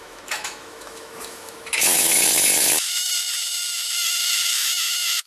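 Pneumatic air hammer peening a stick-weld build-up on a steel block held in a vise, a rapid mechanical hammering. It starts about one and a half seconds in, loudest for about a second, then runs on at a lower, steadier level before stopping abruptly near the end.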